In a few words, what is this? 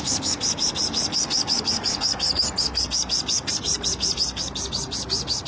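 chirping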